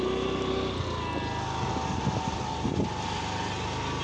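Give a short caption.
A road vehicle running steadily on the move.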